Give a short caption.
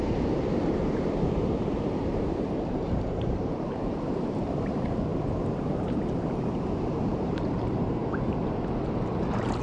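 Steady rushing noise of wind buffeting the microphone over the sound of moving river water.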